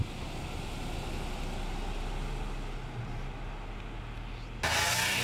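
Vehicle engine running with road and tyre noise from inside a moving car on a bush track. Near the end a loud hiss cuts in for about a second and stops abruptly.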